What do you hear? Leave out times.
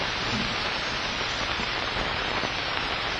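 Steady hiss with a low hum underneath: the background noise of an old kinescope film soundtrack, with no program sound over it.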